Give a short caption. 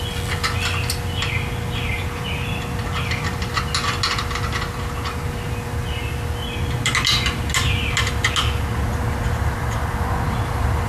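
Scattered small metallic clicks and taps as mounting screws are started by hand to fit a voltage regulator to its bracket.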